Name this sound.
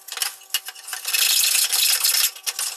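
hacksaw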